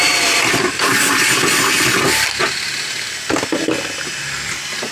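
Cordless drill running in two bursts, its bit turning against the sheet-metal case of a Parmak Solar Pak fence charger; it stops about two and a half seconds in. A few light knocks follow as tools are handled.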